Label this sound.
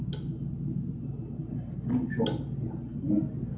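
taps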